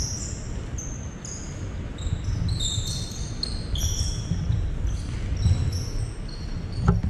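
Basketball sneakers squeaking again and again on a hardwood gym floor, over low thuds of running feet and a dribbled ball. There is a single sharp bang about six and a half seconds in.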